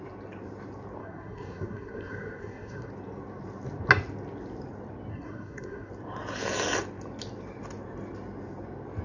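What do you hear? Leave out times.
Someone eating instant noodles: a metal fork clicks and scrapes against a ceramic bowl, with scattered sharp clinks.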